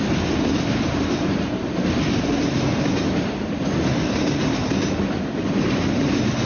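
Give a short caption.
Freight train of autorack cars rolling past close by.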